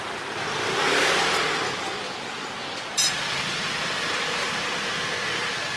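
Steady hiss of food-stall background noise, with a brief loud rush at the very start and one sharp click about three seconds in.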